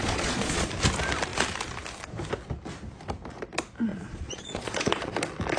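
Crinkling and rattling of a toy tool set's clear plastic packaging as a capuchin monkey rummages in it, with many small clicks of plastic on plastic.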